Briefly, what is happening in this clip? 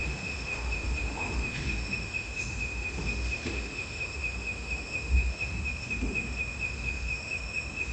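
A steady, high-pitched insect trill over a low, uneven rumble of background noise.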